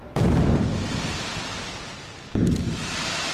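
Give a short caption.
Aerial firework shells bursting in the night sky.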